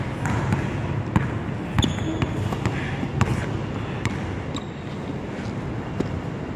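A basketball being dribbled on a hardwood gym floor, one sharp bounce roughly every second.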